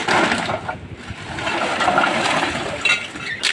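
Empty plastic bottles knocking and crackling against each other and a plastic bag rustling as litter is gathered up by hand.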